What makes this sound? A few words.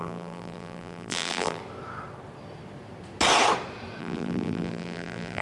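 breathing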